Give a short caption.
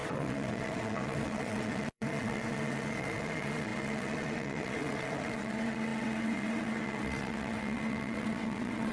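Steady hum, with a few constant tones, from a powered-up Mori Seiki MV-35/40 vertical machining centre on test run.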